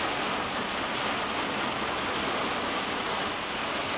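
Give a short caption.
Heavy rain falling on a car's roof and windscreen, heard from inside the cabin as a steady, loud hiss.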